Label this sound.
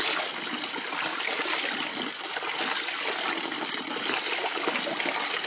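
fountain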